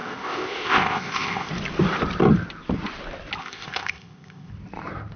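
Water splashing and sloshing against a kayak's hull as a northern pike is held in the river beside it, with one sharp thump about two and a half seconds in.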